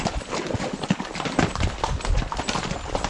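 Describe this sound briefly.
Mules' hooves clip-clopping at a walk over stones in a rocky creek bed: many overlapping, irregular strikes from several animals.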